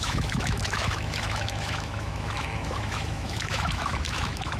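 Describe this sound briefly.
Hands splashing and sloshing in shallow muddy water in irregular bursts, with wind rumbling on the microphone.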